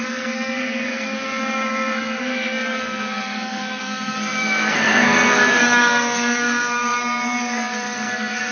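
Radio-controlled model helicopter and home-made tricopter whining in flight, their motor and rotor pitches drifting as they manoeuvre. About four and a half seconds in, one passes close and the whine swells louder, then fades back.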